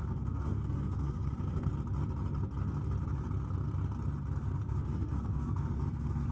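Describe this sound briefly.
Chevrolet Camaro engine with an aftermarket cam, idling through its exhaust with a choppy, pulsing beat.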